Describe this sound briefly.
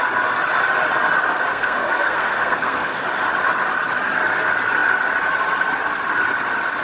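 Märklin HO model trains running on the layout: a steady, unbroken whir of their small electric motors and wheels on the metal track.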